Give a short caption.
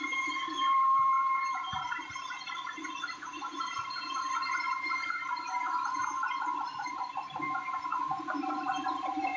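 Sawmill band saw cutting through a large log: a loud, steady whine whose pitch shifts now and then as the blade works through the wood.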